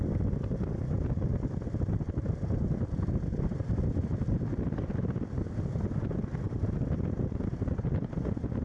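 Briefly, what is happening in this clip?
Motorcycle riding at road speed: steady wind rush over the mounted camera's microphone mixed with the motorcycle's engine running.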